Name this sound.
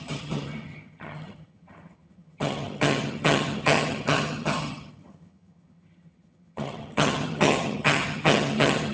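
thuds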